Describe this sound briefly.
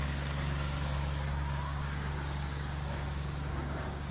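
Diesel engine of a Chao Phraya river express boat, heard on board, running with a steady low drone.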